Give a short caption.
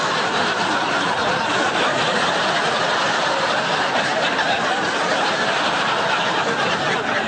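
Studio audience laughing, a dense, unbroken wave of crowd laughter at a steady level.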